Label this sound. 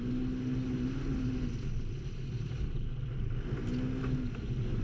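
ATV engine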